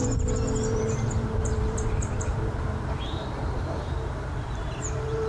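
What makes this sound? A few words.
songbird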